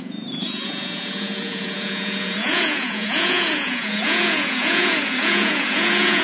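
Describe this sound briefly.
Cordless drill boring a hole through a car spoiler.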